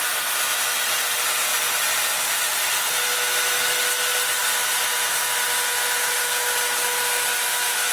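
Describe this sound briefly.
Homemade CNC router cutting: its spindle motor runs steadily while the bit cuts through the sheet.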